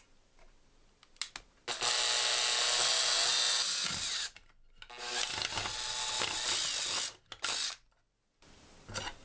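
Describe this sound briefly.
An electric drill boring through a thin metal jar lid in three bursts.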